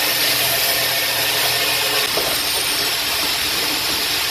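Self-service car wash's high-pressure pump and spray wand running, giving a steady hissing rush of water spraying onto a car's wheel. A low hum sits underneath for about the first half.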